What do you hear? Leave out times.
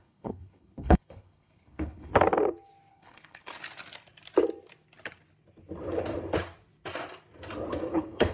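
A ceramic bowl being handled on a kitchen counter: a few sharp knocks and clinks against the worktop, with longer rattling stretches between.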